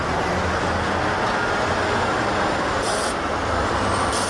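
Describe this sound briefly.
Caterpillar 657 twin-engine wheel tractor-scrapers' diesel engines running hard under load while loading dirt, a steady heavy drone whose pitch rises and falls as they work.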